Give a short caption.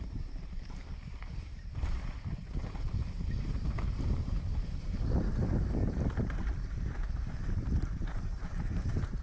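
Mountain bike riding fast over a rough dirt singletrack: tyres, chain and frame rattling and knocking over roots and stones, over a steady low rumble of wind buffeting the rider's camera microphone.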